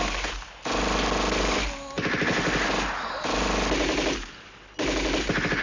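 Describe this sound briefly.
Automatic gunfire in long, rapid bursts, broken by a few short pauses.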